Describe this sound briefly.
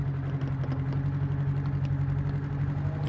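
Austin-Western motor grader's engine running steadily at low speed, with a few faint clicks.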